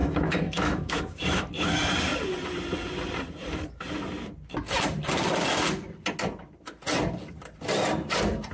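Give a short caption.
Irregular metallic clanks, knocks and scrapes of a steel brace bracket being worked into place under a car, with a few short runs of a cordless drill-driver.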